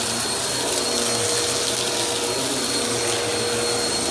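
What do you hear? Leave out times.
Upright vacuum cleaner running on carpet with its brushroll spinning and a steady motor hum.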